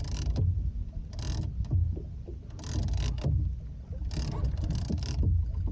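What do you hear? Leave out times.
Small fishing boat drifting at sea: a steady low rumble of wind and hull motion, with irregular short hissing bursts of water washing against the hull.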